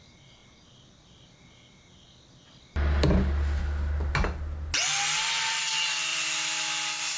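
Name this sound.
power tool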